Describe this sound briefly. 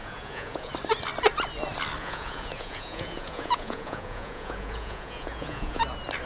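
Waterfowl calling.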